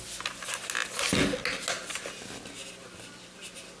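Knocks and clicks of a plastic clock radio being handled and turned round on a wooden tabletop. The loudest is a dull thump about one and a half seconds in, followed by fainter rubbing and handling noise.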